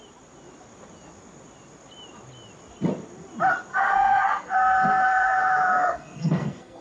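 Rooster crowing: one loud cock-a-doodle-doo starting about two and a half seconds in, rising through short opening notes into a long held final note.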